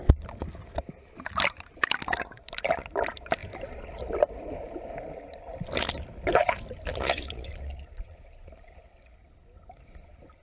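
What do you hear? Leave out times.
Muffled underwater water noise around a submerged camera: a low rumble and gurgling.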